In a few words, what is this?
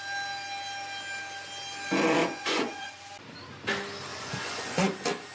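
drill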